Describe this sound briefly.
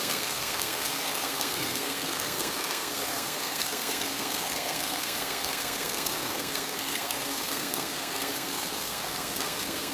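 Pieces of chilli-and-salt-marinated tuna deep-frying in hot oil: a steady sizzle as more pieces are dropped in by hand.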